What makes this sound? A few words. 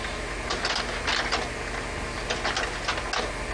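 clicks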